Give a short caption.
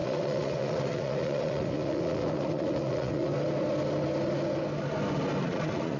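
Mercedes Formula 1 car's 1.6-litre turbocharged V6 hybrid engine idling steadily while the car sits still.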